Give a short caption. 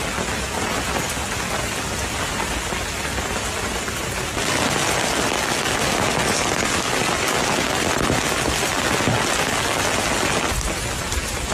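Volcanic ash and cinders falling, a dense patter of small grains on hard ground and roofs that sounds like rain.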